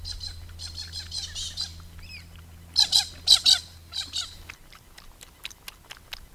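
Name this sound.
bird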